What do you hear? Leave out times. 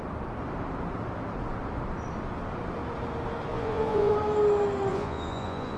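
Hankyu electric train at a station.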